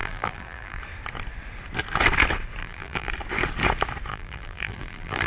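Snow shovel scraping and chopping into chunky snow on a sidewalk: a series of irregular scrapes and crunches, with a burst of strokes about two seconds in and a sharp one near the end.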